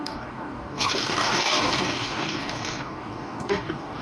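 Hibiscus drink (zobo) being poured into a plastic bottle, a rushing pour starting about a second in and tailing off. A short sharp knock comes near the end.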